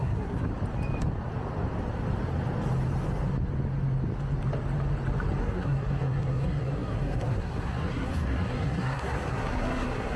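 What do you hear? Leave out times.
City street traffic: a steady low engine drone from nearby motor vehicles over a continuous haze of road noise.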